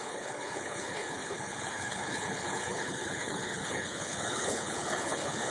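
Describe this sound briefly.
Forklift engine running steadily while it manoeuvres with a heavy load.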